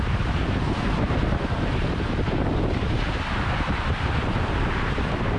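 Water rushing down a water slide flume with wind buffeting the microphone of a rider-worn camera: a loud, steady noise.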